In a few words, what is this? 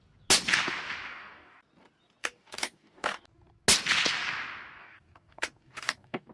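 rifle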